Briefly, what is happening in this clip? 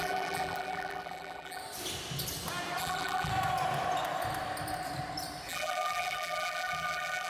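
Basketball play on a hardwood court, with the ball bouncing.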